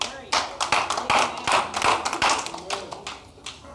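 A run of about eight sharp hand claps, roughly three a second, stopping about two and a half seconds in.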